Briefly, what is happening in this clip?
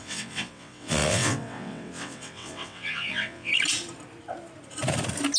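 Several budgerigars chirping and chattering.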